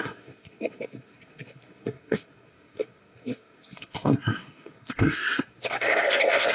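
A marker scribbling hard across paper for about a second, scratching out a line on a printed list. Light clicks and taps come before it, with a louder knock or two just before the scribbling.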